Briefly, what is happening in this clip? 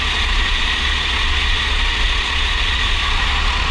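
Racing kart engine running hard, heard from a camera mounted on the kart, with heavy wind noise on the microphone; the engine note rises and falls several times as the kart brakes and accelerates through the corners.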